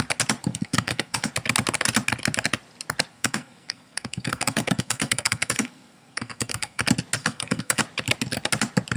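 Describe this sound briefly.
Typing on a computer keyboard.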